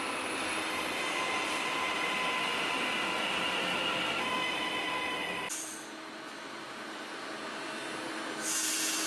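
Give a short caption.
TransPennine Express Class 397 electric multiple unit passing close by.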